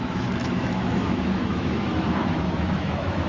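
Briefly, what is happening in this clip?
Aircraft passing overhead: a low, steady engine drone slowly growing louder.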